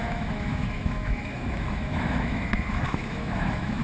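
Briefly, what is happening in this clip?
Sea kayak being paddled through choppy water: paddle blades dipping and pulling, water sloshing against the hull, over a steady low rumble, with a few sharp clicks scattered through.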